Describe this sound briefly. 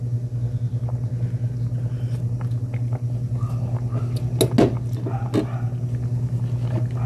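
A few sharp knocks and clinks of a metal ladle on a metal cooking pot.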